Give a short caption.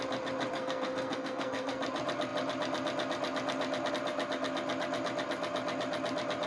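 Janome domestic sewing machine running steadily during free-motion stitching, its needle going up and down in rapid, even strokes over a motor hum.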